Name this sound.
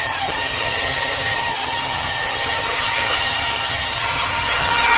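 power tool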